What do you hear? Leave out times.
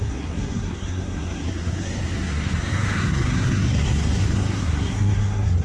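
Road traffic passing: a steady low rumble of engines that swells several times as vehicles go by.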